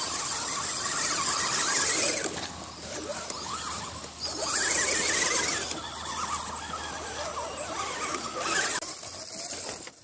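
Electric motors and gear trains of Holmes Hobbies–powered Axial SCX10 radio-controlled crawler trucks whining, the pitch wavering up and down with the throttle. The whine comes in louder spells, about one and a half seconds in and again around four and a half to five and a half seconds in.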